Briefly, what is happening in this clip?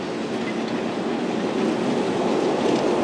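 Sydney single-deck 'red rattler' electric train approaching round a curve and passing close by, its rumble growing louder, with wheels clacking over the rail joints.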